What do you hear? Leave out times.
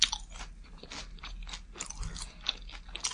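A person chewing crunchy food with the mouth close to the microphone: a rapid, uneven string of crisp crunches and bites.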